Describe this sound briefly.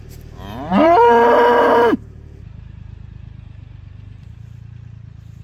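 Cattle mooing: about seven separate calls, several rising and falling in pitch.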